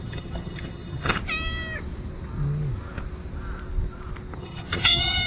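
Cat meowing twice: a short meow about one and a half seconds in, then a louder, longer meow near the end.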